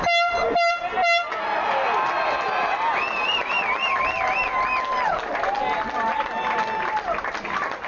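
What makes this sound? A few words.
siren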